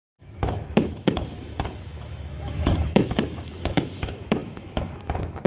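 Fireworks display: aerial shells bursting in an irregular series of sharp bangs and cracks, about a dozen, starting about half a second in, over a continuous low rumble.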